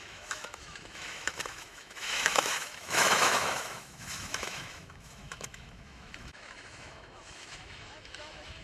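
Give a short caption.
Ski edges scraping and hissing on snow as slalom racers carve past, heard as a few short loud swishes.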